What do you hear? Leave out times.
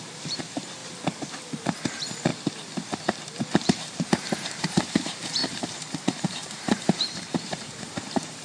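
Hoofbeats of a horse cantering on the sand footing of a riding arena: a continuous rhythm of dull thuds.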